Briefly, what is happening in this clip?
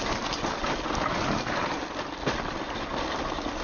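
Tomos A3 moped riding over a rough gravel track: its small two-stroke engine running steadily under a constant clatter of the frame and parts rattling and the tyres on loose stones.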